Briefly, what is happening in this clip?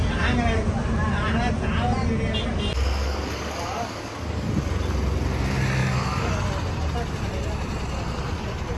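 Cabin noise inside a moving city bus: the engine running under a steady road roar.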